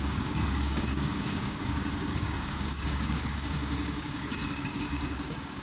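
Diesel railbus engine running steadily with a low hum, slowly growing fainter.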